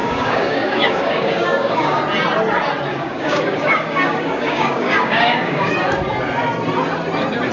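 Indistinct talking: people's voices chattering, with no other distinct sound standing out.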